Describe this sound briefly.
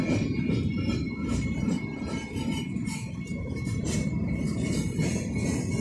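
Freight train cars rolling past at a grade crossing: a steady, loud rumble and clatter of wheels on rail. The crossing bell rings over it as a faint steady tone.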